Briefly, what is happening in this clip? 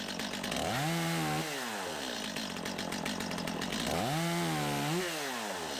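Stihl 260 two-stroke chainsaw mounted on a lever-operated firewood chunker, running throughout and revving up and back down with each cut through slab wood.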